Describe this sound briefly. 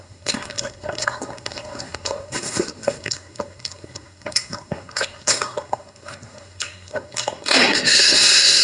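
Close-miked eating: chewing, lip smacks and crunching as pieces of goat mutton are gnawed off the bone, in many short clicks and crackles.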